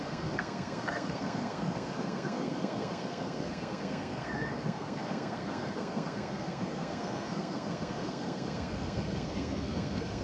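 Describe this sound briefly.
Steady rushing of falling water.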